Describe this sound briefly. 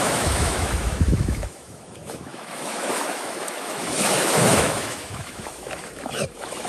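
Shallow lake water lapping and splashing around wading legs, with wind gusting on the microphone several times.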